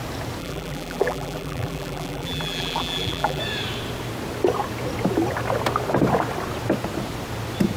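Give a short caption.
Canoe paddle strokes on calm water.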